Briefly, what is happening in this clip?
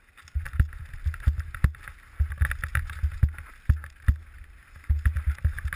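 Downhill mountain bike descending a rough dirt trail.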